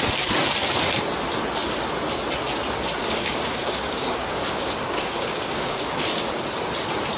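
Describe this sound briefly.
Steady rain falling in a dense, even patter.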